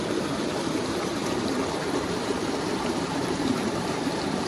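Shallow river water rushing steadily over rocks in a small cascade into a pool.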